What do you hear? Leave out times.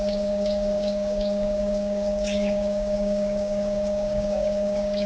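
Steady electrical hum of two constant tones, one low and one higher.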